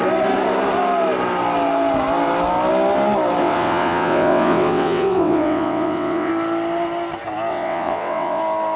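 Rally car's engine revving hard up a wet road, its pitch rising and falling with gear changes. The pitch drops about five and a half seconds in, then several quick rising revs follow near the end as it pulls away.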